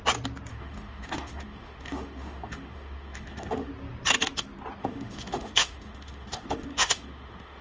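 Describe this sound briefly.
Kapton tape being pulled off its roll and wrapped around a pack of four cylindrical LiFePO4 cells: about a dozen irregular sharp crackles and clicks as the tape unrolls and the cells are handled.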